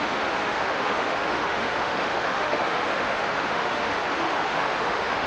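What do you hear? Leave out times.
Mountain creek flowing: a steady, even rush of water.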